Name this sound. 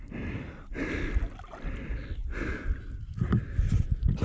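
water splashing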